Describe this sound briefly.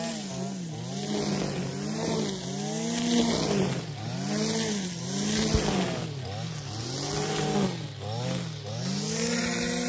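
Stihl FS 460 C brushcutter's two-stroke engine running at high revs while its trimmer line cuts grass.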